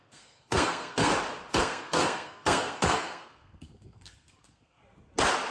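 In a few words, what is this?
handgun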